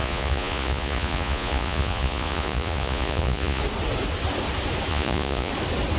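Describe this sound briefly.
Ocean surf washing against the shore in a steady rush, with wind buffeting the microphone and adding a low rumble.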